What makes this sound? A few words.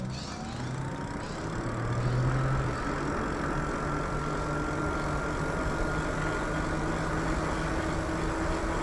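e-bike motor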